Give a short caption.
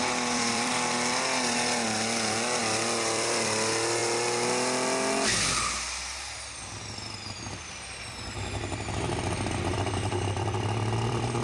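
Super stock pulling tractor engine running hard at full throttle, its pitch wavering as it works against the sled.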